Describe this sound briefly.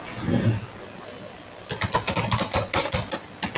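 Computer keyboard typing.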